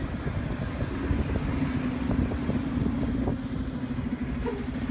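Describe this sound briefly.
Road traffic on a city street: a motor vehicle running with a steady low hum over a dense rumble.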